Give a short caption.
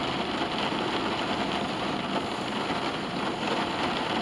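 Steady rain pattering on a car's roof and windows, heard from inside the cabin.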